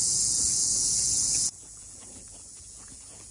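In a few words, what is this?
insects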